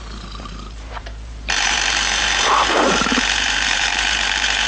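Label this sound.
alarm buzzer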